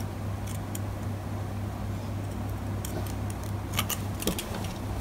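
Scissors cutting through cotton fabric: faint, sharp snips of the blades at irregular intervals, over a low steady hum.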